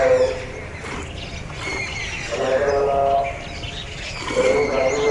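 An animal bleating three times, near the start, at about three seconds and again near the end, with birds chirping.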